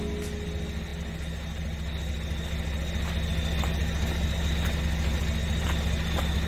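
Vehicle engine running steadily at idle, a low even hum with a few faint ticks over it.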